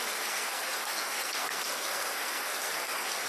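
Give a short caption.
Steady rain on the barn roof: an even hiss with scattered light ticks.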